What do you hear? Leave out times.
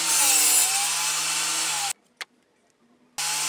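Table saw cutting plywood in three short runs, with the motor's pitch dipping briefly in each as the blade takes the load.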